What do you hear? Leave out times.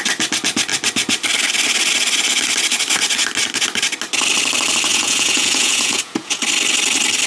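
Raw potato grated by hand on a plastic box grater: a fast, continuous rasping scrape in long stretches.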